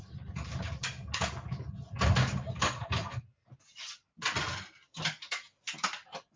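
Hand-cranked die-cutting machine rolling a die and plates through with a low rumble and clicks for about three and a half seconds, then a series of short clicks and knocks as the plates and die are handled.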